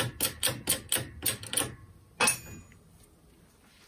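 Bench hydraulic press being pumped in quick strokes, sharp ringing clicks about four a second. The clicks stop, and a moment later there is a single loud crack as the bearing breaks free of the angle grinder's shaft.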